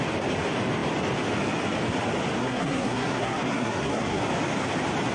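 Steady rush of a river flowing past its bank.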